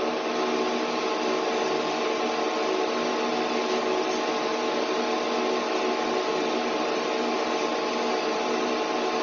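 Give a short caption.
Steady machine hum with several held tones over a soft hiss, unchanging throughout, with a couple of faint clicks.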